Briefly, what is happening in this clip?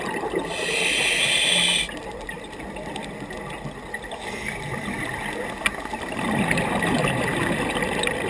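Scuba diver breathing through a regulator underwater.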